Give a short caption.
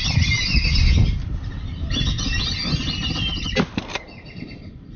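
A flock of whistling ducks (wisi wisi) keeps up a constant chatter of high whistled calls.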